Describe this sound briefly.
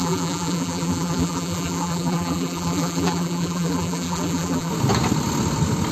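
Mahindra VX backhoe loader's diesel engine running steadily at low revs while the backhoe digs, with a few short knocks.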